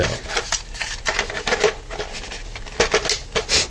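Plastic handling noises from a toy foam-dart blaster and its parts: irregular clicks, knocks and rustles, with a few sharp clicks about three seconds in.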